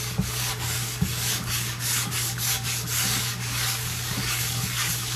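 Scouring pad scrubbing a wet cast iron skillet in quick, rhythmic back-and-forth strokes, scrubbing flash rust off the freshly de-rusted pan.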